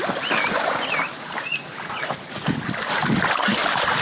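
Dogs moving and splashing in shallow water, the splashing growing louder in the last second or so, with a few short high squeaks in the first two seconds.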